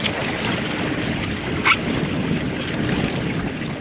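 Steady low wind and water noise around a small open boat, with one short high chirp about two seconds in.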